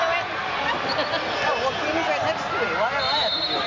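A basketball bouncing on a hardwood gym floor during play, amid the voices of players and spectators calling out in a large echoing hall. A brief high tone sounds near the end.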